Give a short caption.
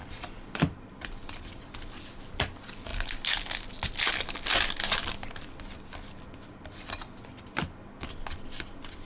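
A stack of Panini Contenders football trading cards being handled and flipped through, the cards sliding and scraping against each other.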